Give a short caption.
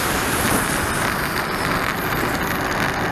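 Onboard sound of a radio-controlled model jet rolling along a grass runway: a steady rushing noise from its TJ74 model turbine engine and the ride over the grass, heard close up through the onboard camera's microphone.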